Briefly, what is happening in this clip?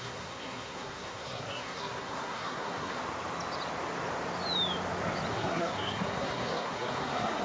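Outdoor countryside ambience fading in: a steady hushing background noise growing slowly louder, with a few short, faint bird chirps scattered through it.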